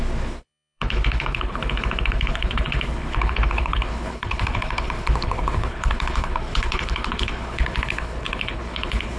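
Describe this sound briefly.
Fast, continuous typing on a DZ60 60% mechanical keyboard with lubed and filmed JWick Red linear switches, PBT doubleshot Cherry-profile keycaps and a polycarbonate plate in a foam-filled aluminium case: a dense run of keystrokes.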